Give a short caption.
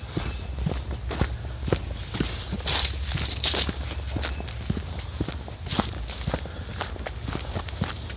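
Footsteps walking along a dirt trail covered in dry leaves, the leaves crunching and crackling underfoot at walking pace, over a steady low rumble.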